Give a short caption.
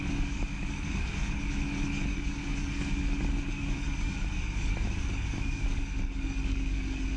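Vehicle engine running at speed under heavy wind and road rumble on an outside-mounted camera, the engine note rising and falling with the throttle.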